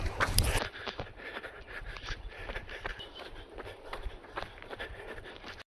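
Running footsteps, a quick patter of light footfalls, after about a second of wind buffeting on the microphone as the run begins.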